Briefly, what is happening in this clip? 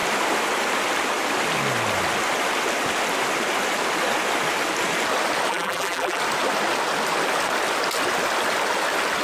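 Small rocky freestone stream flowing over a riffle, a steady rushing and burbling of water.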